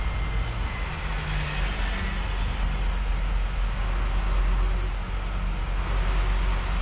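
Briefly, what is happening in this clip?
Isuzu NQR minibus's diesel engine running with road noise, heard from inside the cabin while the bus drives along; a steady low rumble with a few faint rattles and clicks.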